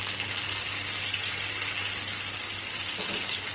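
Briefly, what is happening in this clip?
Whipped egg-and-rice batter foam deep-frying in a pan of hot oil.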